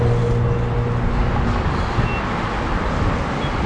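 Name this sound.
road traffic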